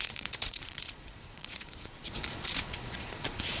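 Packaging crinkling and crackling as it is handled and opened, a run of small dry clicks and rustles, busiest in the first second and again near the end.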